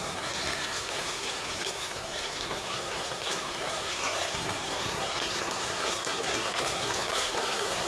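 Thick chilli-garlic sauce simmering in a non-stick kadai: a soft, steady sizzle with scattered faint pops and crackles from the bubbling sauce.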